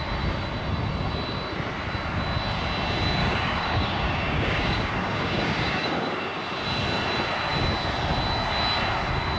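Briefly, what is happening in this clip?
Boeing 767 freighter's two turbofan engines at taxi power.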